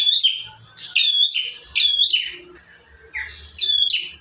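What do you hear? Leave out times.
Caged tailorbird (prenjak tamu) calling loudly.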